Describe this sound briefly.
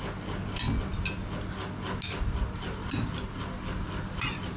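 Metal spoons clinking and scraping against ceramic plates and bowls while eating, scattered sharp clicks over a steady low hum.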